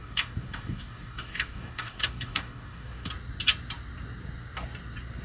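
Light, irregular metallic clicks and ticks of a wrench working the valve-adjuster lock nuts on a Detroit DD15 engine's rocker arms as they are loosened, over a faint steady hum.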